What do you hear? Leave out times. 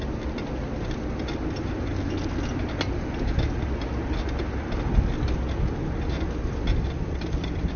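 Riding noise from a small vehicle moving along a road: rumble and a steady low hum, with scattered short rattles.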